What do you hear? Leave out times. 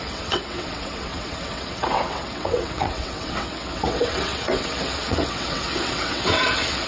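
Sliced onions and ground spices sizzling in hot oil in an aluminium pot: the masala being fried down (bhuna). A steel spatula scrapes and knocks against the pot as it stirs, giving scattered clicks over a steady hiss.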